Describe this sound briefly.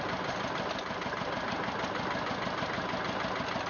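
Engine of a small narrow-gauge internal-combustion locomotive running steadily with a fast, even beat.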